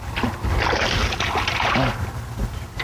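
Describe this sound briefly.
A hooked bass splashing and thrashing at the surface as it is swept into a landing net, in two bursts.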